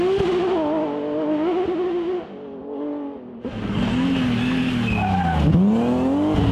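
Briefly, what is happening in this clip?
Three rally cars taken through a cobbled corner in turn, a Toyota GR Yaris.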